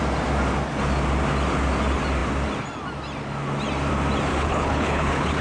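Boat engine ambience: a steady low motor hum over a wash of water, with faint bird chirps. The hum dips briefly about two and a half seconds in, and there is a short click near the end.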